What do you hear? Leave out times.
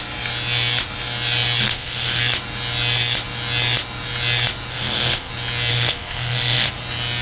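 Jacob's ladder high-voltage traveling arc buzzing and hissing as it climbs the wires, over a steady low hum.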